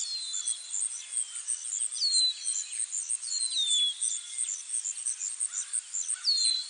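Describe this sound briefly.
Forest birds singing.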